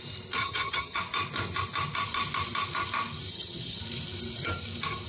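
Metal spoon tapping rapidly against the rim and side of a steel cooking pot, about five ringing taps a second for some three seconds, knocking a lump of butter off into the pot, then two or three more taps near the end, over a steady hiss.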